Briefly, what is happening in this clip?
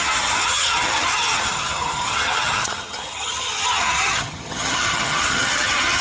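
A car's tyres spinning on glare ice as the engine is revved in repeated surges, a whine that rises and falls several times: the car cannot get traction.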